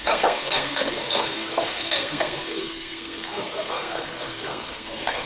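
Food sizzling loudly as it is stir-fried in a hot pan, starting abruptly, with a metal spatula scraping and clanking against the pan at irregular moments.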